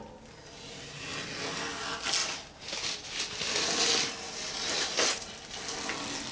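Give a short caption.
Blue painter's tape being peeled off a freshly painted grille shell and crumpled up: an irregular run of tearing rasps, crackles and sharp snaps.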